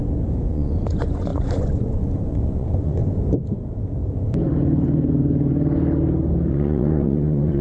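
Boat motor running steadily, its hum growing stronger and steadier about four and a half seconds in, with a few light clicks near the start.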